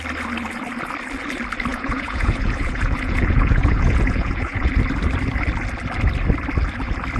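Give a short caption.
Small brook trickling and splashing down a short drop over stones, a steady rushing water sound.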